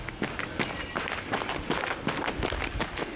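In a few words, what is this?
footsteps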